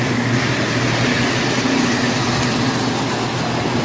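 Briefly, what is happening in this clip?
O gauge model trains running on three-rail metal track.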